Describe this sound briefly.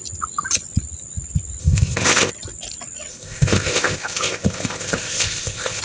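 Crumpled paper rustling and crackling in the hand as it is lit with a lighter to start a fire.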